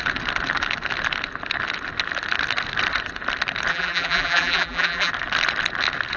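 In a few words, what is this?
wind noise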